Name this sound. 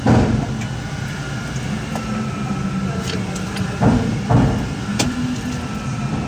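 knocking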